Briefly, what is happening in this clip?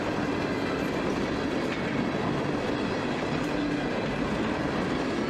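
Freight train of refrigerated boxcars rolling past: a steady, loud rumble of steel wheels on rail, with a few clicks as the wheels cross the rail joints.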